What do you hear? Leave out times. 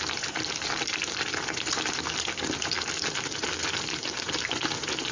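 Thick fruit pickle bubbling and sizzling in a pan on a gas stove, with a wooden spatula stirring and knocking against the pan now and then.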